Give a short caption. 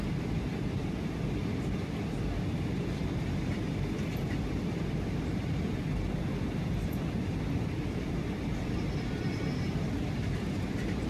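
Steady low rumble inside an airliner cabin on final approach: jet engines and rushing air, with no change in pitch or level.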